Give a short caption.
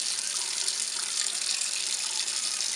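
Kitchen sink faucet running a steady stream of water that splashes onto a wet puppy and the hands rinsing her.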